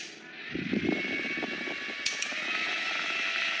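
A small TrubliFit clip-on USB fan for a Peloton bike running, with a steady whir and a faint whine that rises slightly in pitch around the middle as it speeds up. A brief low rumble comes about a second in, and two sharp clicks sound just after two seconds.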